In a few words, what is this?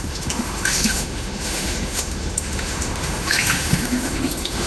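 sink tap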